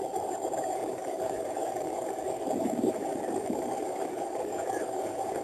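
Waste oil furnace running, its burner making a steady rushing noise.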